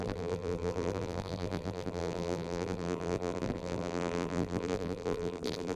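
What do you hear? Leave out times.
Mazda MX-5's four-cylinder engine heard from inside the open cockpit at track pace.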